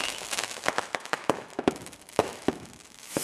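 Consumer fireworks going off: a quick string of sharp bangs and pops at irregular intervals, with a brief high whistle at the start and a hissing rush near the end.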